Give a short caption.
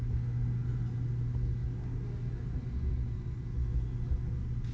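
A steady low hum and rumble.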